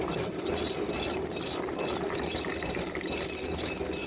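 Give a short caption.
Homemade plastic shredder, a 2-horsepower electric motor driving the cutter blades through a 25-to-1 reduction gearbox, running and chewing up plastic. A steady motor hum sits under constant crackling and rattling as the plastic is cut.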